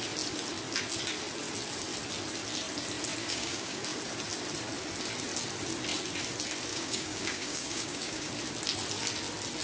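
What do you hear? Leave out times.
Heavy rain pouring onto a tiled balcony floor and splashing into puddles.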